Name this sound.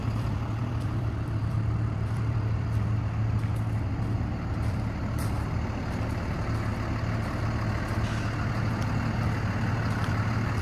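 diesel engine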